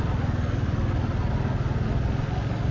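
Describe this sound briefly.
Steady engine and road noise from a vehicle travelling along a busy road, a continuous low rumble without a break.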